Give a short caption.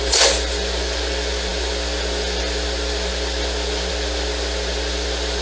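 Steady mechanical hum of the room.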